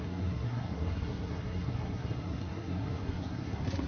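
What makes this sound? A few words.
hum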